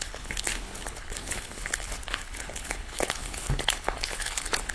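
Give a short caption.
Crinkling and crackling of a foil-laminate MRE retort pouch as it is squeezed and worked with a plastic spoon to push out the ham and chicken loaf.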